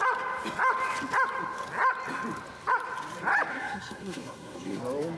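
German Shepherd barking at the protection helper while guarding him after letting go of the bite sleeve: six sharp, loud barks at roughly half-second to one-second intervals.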